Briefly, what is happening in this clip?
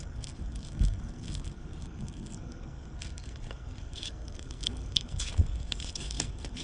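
Knife slicing along the backbone and ribs of a tautog (blackfish) on a wooden cutting board: faint crunching and scraping.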